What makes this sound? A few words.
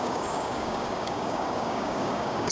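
ambient noise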